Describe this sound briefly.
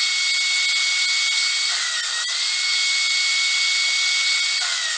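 Small power drilling spindle on a metal lathe's toolpost running with a steady high whine. Its pitch dips again and again as the bit is fed into the metal workpiece.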